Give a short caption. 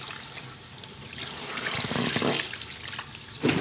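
Water running into a laundry tub while wet clothes are sloshed and squeezed by hand in the rinse water, with small splashes.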